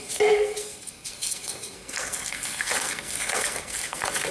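A stick stirring freshly combined epoxy resin and hardener in a plastic bowl, scraping against the bowl in quick, uneven strokes. There is a single knock about half a second in.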